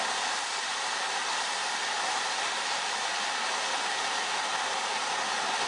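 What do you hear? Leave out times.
Gas torch flame burning with a steady, loud hiss as it heats a penny on an anvil.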